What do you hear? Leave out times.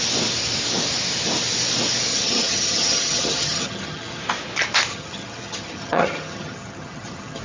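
Aerosol can of clear acrylic enamel: a rattle as it is shaken.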